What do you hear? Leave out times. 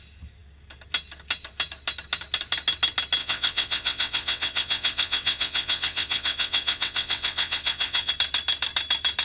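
Excavator-mounted hydraulic post thumper hammering a steel fence post into the ground: a single blow.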